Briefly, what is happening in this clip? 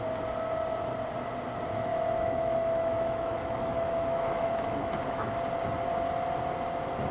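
Kintetsu 6620 series electric train running, heard from inside the car. A whining tone slowly rises in pitch as the train gathers speed, over the rumble of wheels on rail.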